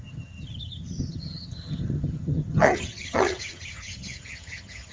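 A dog barks twice in quick succession about two and a half seconds in, each bark short and dropping in pitch.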